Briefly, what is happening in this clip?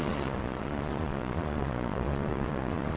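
Steady rush of surf breaking on the beach, with some wind noise on the microphone.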